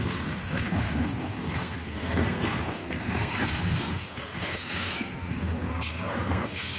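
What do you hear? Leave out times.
Double-stack container well cars of a freight train rolling past at speed: a loud, steady rumble and clatter of steel wheels on rail, with a high hiss over it.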